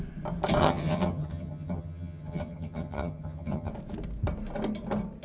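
Small metallic clicks and rattles as a yellow corrugated flexible gas connector is handled and its nut threaded by hand onto the pipe fitting, a denser cluster about a second in, over a steady low hum.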